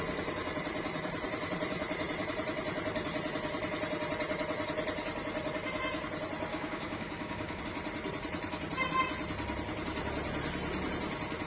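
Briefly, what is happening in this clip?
Belt-driven electric air compressor running steadily.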